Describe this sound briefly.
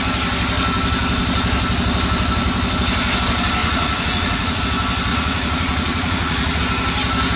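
Band sawmill running with a steady drone while soft albasia wood is pushed through the blade.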